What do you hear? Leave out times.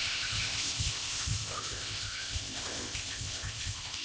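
Hose jet of water spraying and splashing onto a wet concrete pen floor: a steady hiss, with a steady low rumble underneath.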